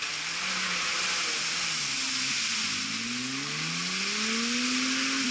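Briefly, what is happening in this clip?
Off-road 4x4's engine revving up and down under load.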